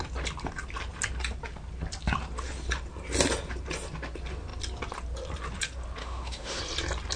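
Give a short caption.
People eating spicy beef soup with rice and side dishes up close: chewing and biting, with scattered sharp clicks of spoons and chopsticks against the bowls.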